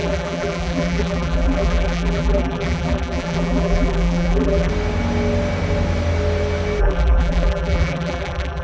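Ice resurfacer's engine running steadily as the machine drives past close by and moves off up the ice: a low, even hum with a few steady tones in it.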